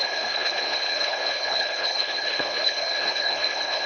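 About fifty twin-bell alarm clocks ringing all at once: a dense, steady, high-pitched clatter of bells.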